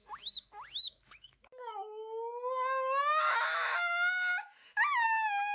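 Guinea pig wheeking: short, high squeaks that sweep upward, about two a second. Then a husky howls, one long howl rising slightly in pitch and a second howl starting with a quick upward glide near the end.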